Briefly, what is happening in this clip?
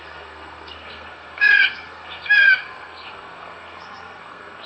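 Blue jay calling: two loud, harsh calls in quick succession.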